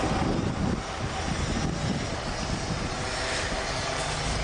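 Loud, steady vehicle noise: a motor running close by, with a constant hiss over it.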